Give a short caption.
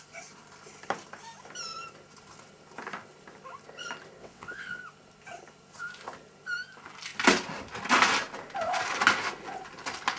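Month-old kittens mewing again and again in short, high calls.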